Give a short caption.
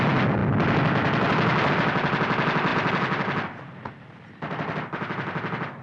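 Machine-gun fire in long continuous bursts on an old film soundtrack, loudest in three stretches.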